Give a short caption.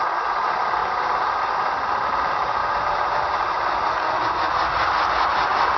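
Go-kart engine running steadily as the kart laps the track, with faint rises and falls in pitch as it speeds up and slows, heard as the onboard camera's recording played back from a screen.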